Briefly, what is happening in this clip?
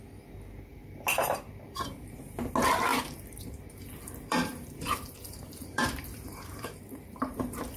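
A metal spoon stirring and turning marinated chicken wings in a pot.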